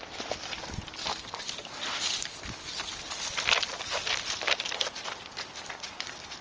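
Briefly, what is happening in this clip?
Dry fallen leaves and wood chips crunching and rustling under the paws of two wolves as they walk and sniff about, in irregular bursts of crackle.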